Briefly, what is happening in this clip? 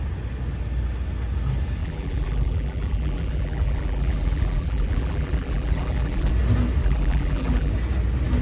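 Train hauled by steam locomotive 4501 running with a steady low rumble.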